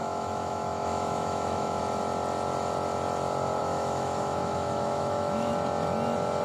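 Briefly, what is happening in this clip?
Steady mechanical running noise from the engine bay during a vacuum carbon-cleaning treatment, building slightly.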